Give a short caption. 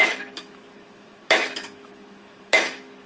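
Sledgehammer blows on a pole driving out a piston seized by rust and corrosion in a Ford 400 V8 block's cylinder. Two lighter knocks come first.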